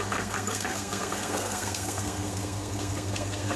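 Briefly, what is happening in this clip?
Meat grinder running continuously with a steady low hum, grinding ice cream bars.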